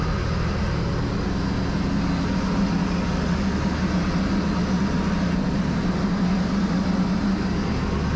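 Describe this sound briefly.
Fendt 926 Vario tractor's 6.9-litre six-cylinder diesel running steadily, heard from inside the cab, with a thin steady whine over the drone.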